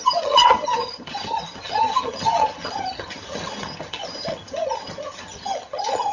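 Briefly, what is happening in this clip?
A litter of Irish wolfhound puppies whining and yipping together as they wait to be fed, a constant chorus of short, overlapping, falling whines.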